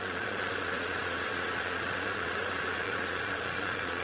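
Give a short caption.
Steady electric motor whir with a low hum from the running power centrifuge and peristaltic pump.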